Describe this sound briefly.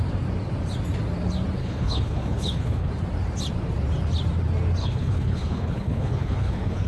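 A steady low engine-like hum.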